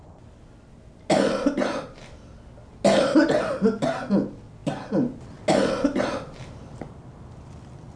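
A person coughing in three fits, a short one about a second in, a longer run of several coughs about two and a half seconds in, and another short fit about five and a half seconds in, followed by a small click.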